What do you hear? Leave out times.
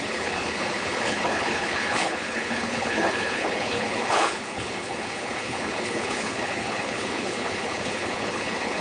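Steady running noise inside a JR Central HC85 hybrid train coming into a station, with a few scattered clicks and knocks.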